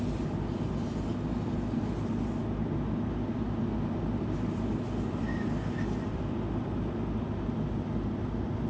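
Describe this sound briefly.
Fire engine's diesel engine running steadily, a loud continuous drone with a constant hum.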